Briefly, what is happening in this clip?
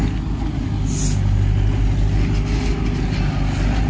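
Farm tractor's diesel engine running steadily under load as it hauls a trolley loaded with sand.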